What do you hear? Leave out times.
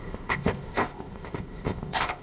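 Irregular clicks and taps of a screwdriver and metal bracket and spring parts knocking against the plastic body of a Hoover Junior vacuum cleaner as the wheel bracket springs are worked into place.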